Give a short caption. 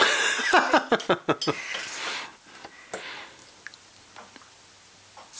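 Stainless steel pocket tool's bottle-opener hook clicking and scraping against the crown cap of a glass bottle.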